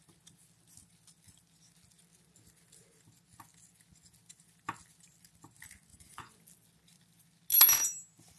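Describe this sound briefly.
Light clicks and taps of a SRAM Eagle GX rear derailleur's metal cage and small tools being handled.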